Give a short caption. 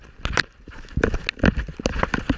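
Hunting dog barking in short, repeated barks, heard close up through a camera on its own collar.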